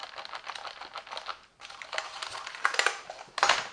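Silvercrest gaming keyboard being handled and turned over: its keys and plastic housing clatter in many small clicks, with a brief lull partway through. A louder clatter comes near the end as it is set down upside down on a wooden desk.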